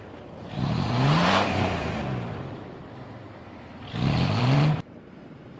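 Chevrolet Blazer 4x4 engine revved twice while its wheel spins in packed snow, a stuck vehicle trying to drive out. The first rev rises and then falls away. The second rises and cuts off suddenly, with a hiss of spinning tire over both.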